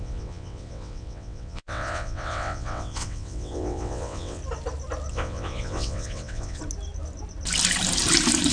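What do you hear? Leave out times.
Liquid fizzing and bubbling in a plastic tub where a cloth-wrapped rusty chisel soaks in a rust-removal bath.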